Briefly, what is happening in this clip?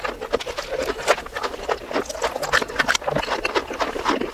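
Close-miked chewing and crunching of breaded fried mozzarella cheese balls, played in reverse: a dense run of crisp crackles and wet mouth clicks.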